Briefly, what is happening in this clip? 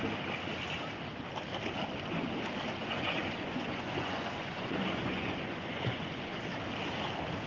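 Small sea waves washing and lapping around rocks in shallow water: a steady rush of water that swells louder now and then.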